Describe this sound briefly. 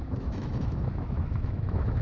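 Wind buffeting the microphone on a land yacht sailing fast, over the low rumble of its wheels rolling, slowly growing louder.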